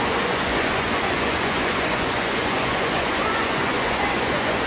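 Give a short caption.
Dunn's River Falls: water cascading over limestone terraces into shallow pools, a steady, dense rush.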